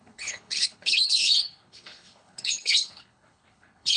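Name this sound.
lovebird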